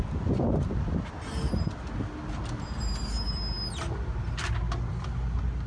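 Steady low rumble of street traffic, with rustling and knocks from the phone brushing against a shirt. The rumble drops away near the end on stepping inside the shop.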